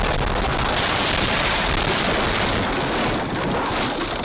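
Loud, steady wind-like rushing noise on a dashcam's microphone, with no distinct impacts. It cuts off suddenly at the end.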